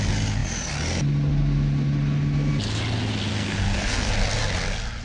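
A tank's engine running hard under load, with a steady mechanical hiss over it. The engine note shifts twice, about a second in and again near halfway.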